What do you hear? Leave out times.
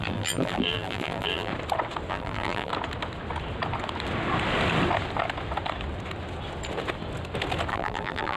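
Irregular metallic clicks and knocks of spanners and fittings as the motorcycle's rear axle and chain adjuster are worked on and tightened by hand.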